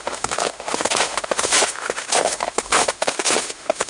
Walking in snow.
field-recording, footsteps, snow